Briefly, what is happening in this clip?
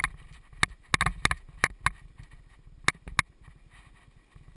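Mountain bike clattering over a bumpy dirt singletrack: clusters of sharp rattling clicks from the bike over a low rumble of tyres on dirt.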